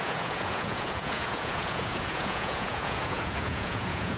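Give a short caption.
Shallow floodwater rushing fast across a road: a steady, even rush of water.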